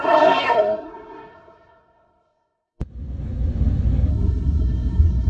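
A train horn blows once for about a second and dies away. After a brief silence, the steady low rumble of a moving train starts suddenly.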